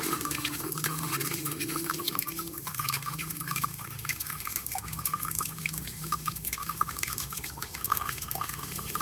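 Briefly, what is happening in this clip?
Water trickling and dripping steadily from a small mountain spring between rocks, running onto a folded leaf held in its flow.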